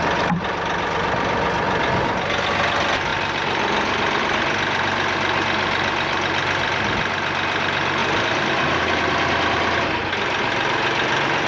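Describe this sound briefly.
Tractor engine running steadily while its front loader carries a log on the forks.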